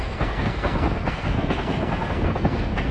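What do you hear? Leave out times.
A riveted steel passenger coach running along the track at speed: steady wheel-on-rail noise with no pause or change.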